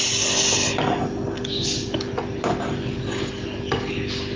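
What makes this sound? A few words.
spoon in pan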